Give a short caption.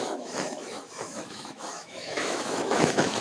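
A handheld duster wiping across a whiteboard.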